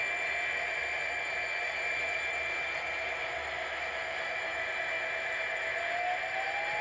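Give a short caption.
Sound-decoder diesel engine sound of an HO-scale EMD SD40-2 model locomotive, its 16-cylinder 645 prime mover recording playing steadily through the model's small speaker with a thin, whiny tone.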